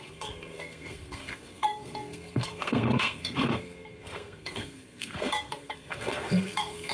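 Handling noise as a man settles in with an acoustic guitar and a sheet of paper: scattered taps and clicks, with a cluster of knocks and clatter about three seconds in that is the loudest sound.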